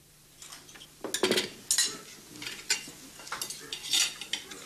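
Cutlery clinking and scraping on plates during a meal: scattered light clinks and knocks, the loudest about one and a half seconds in.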